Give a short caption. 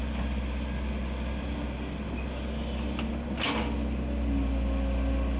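Kobelco SK135SR excavator's diesel engine running steadily as it digs, with five sharp knocks spread through.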